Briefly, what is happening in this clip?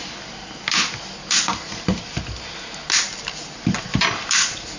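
Sharp clicks and snaps, about nine at irregular intervals, as a smartphone is handled and pressed around the edges of its freshly glued display.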